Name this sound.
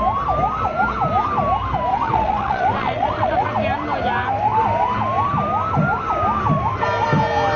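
siren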